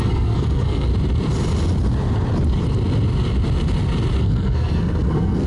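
Steady rush of wind buffeting the microphone, mixed with tyre noise from a Begode Blitz electric unicycle riding fast on asphalt.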